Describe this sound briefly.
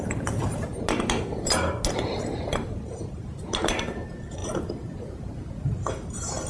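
Brass bed finials being handled and screwed onto the posts of a wrought iron bedstead: a scatter of sharp metallic clinks.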